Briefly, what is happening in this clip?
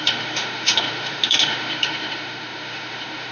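Small clicks and taps from an archery arrow rest being handled as its outer shield is fitted back on.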